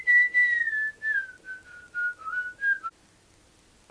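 A woman whistling idly through pursed lips: a short string of notes that drifts downward in pitch, then stops about three seconds in.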